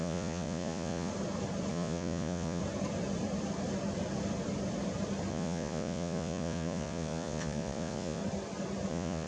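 A steady low machine hum over even noise, with a single faint click about seven and a half seconds in.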